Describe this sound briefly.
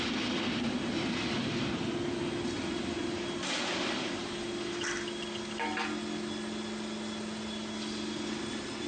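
Steady hum of a hydraulic press brake's pump motor running, broken by several sharp metal clanks.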